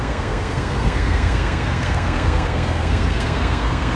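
Steady road traffic noise: a motor vehicle going by on the street, with a low engine rumble under the tyre noise.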